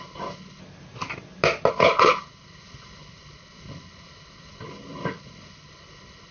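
A quick run of four sharp knocks about one and a half seconds in, with a few softer taps and clinks before and after: a plastic funnel and glass jars being handled on a table.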